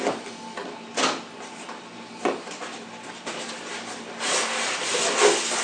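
Cardboard retail box being opened by hand: a few light knocks and scrapes, then a longer rubbing slide about four and a half seconds in as the white foam inner tray is pulled out of its cardboard sleeve.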